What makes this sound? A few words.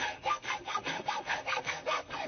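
hacksaw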